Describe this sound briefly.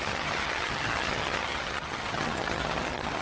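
Heavy rain falling steadily on tent and gazebo fabric overhead, a dense, even patter.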